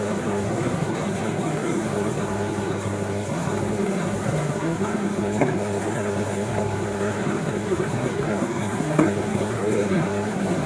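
An engine on the fishing boat running steadily at one constant pitch, a continuous drone, with two brief knocks about five and a half and nine seconds in.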